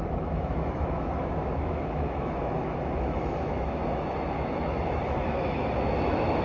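Gyeongui–Jungang line electric train approaching through the tunnel behind the platform screen doors: a steady low rumble that grows slowly louder toward the end as the train nears the platform.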